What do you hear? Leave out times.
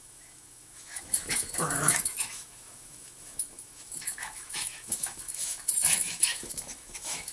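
Two Maltese dogs play-fighting.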